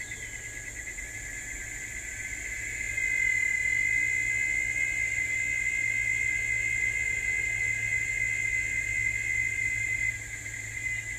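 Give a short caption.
Steady, shrill insect chorus with high, even trilling.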